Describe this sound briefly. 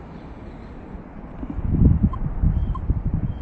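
Handling noise from a compact camera being moved and set down close to the microphone.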